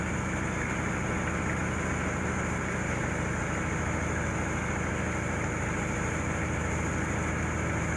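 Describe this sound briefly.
Tourist boat's engine running with a steady low drone.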